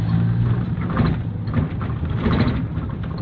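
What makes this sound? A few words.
vehicle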